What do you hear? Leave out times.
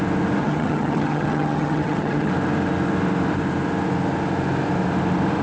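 Fishing boat's engine running steadily underway, an even drone with a low hum.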